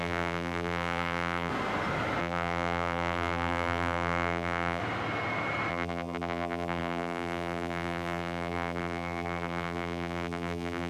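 NLG Superjet fast ferry's engines running steadily as it heads out of the harbour under way, with a faint high whine that swells around the middle and eases off.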